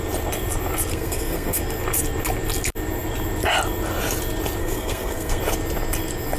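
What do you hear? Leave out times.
Close-miked chewing of curry and rice, with many short wet mouth clicks and smacks, alongside fingers squishing and mixing rice on a plate.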